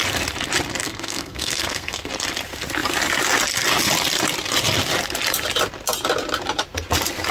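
Parcel packaging being opened by hand: irregular crinkling with scattered small clicks, loudest a little past the middle.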